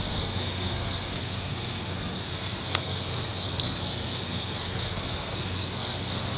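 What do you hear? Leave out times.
Night insects trilling steadily in a fast pulsing rhythm.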